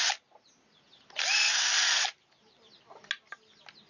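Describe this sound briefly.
Cordless drill boring into a small wooden block in three bursts.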